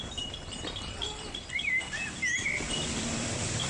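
Birds chirping: a handful of short, quick chirps a little past halfway, over a faint background hum.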